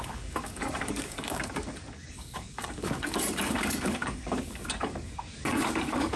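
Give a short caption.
Metal rattling, knocking and scraping from a small old horizontal water-cooled kerosene farm engine on a wheeled hand cart as it is handled and moved, in three bursts with quieter gaps between; the engine itself is not running.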